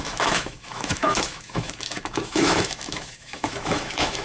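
Paper and cardboard mailing packaging being torn open by hand, irregular crinkling and tearing with a few sharper rips.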